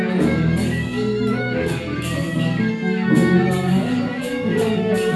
Qingshui District, Taichung - funeral ceremony
Traditional funeral ceremony in Taiwan, Sony PCM d50 + Soundman OKM II